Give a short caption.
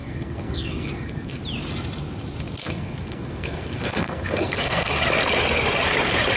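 Water trickling and dripping beside a canoe.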